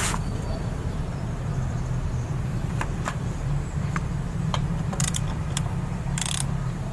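Ratchet wrench running lug nuts onto the front wheel studs of a Bajaj RE three-wheeler: scattered sharp clicks and two short ratcheting rasps, the second about six and a half seconds in, over a steady low hum.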